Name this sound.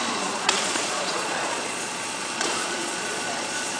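badminton racket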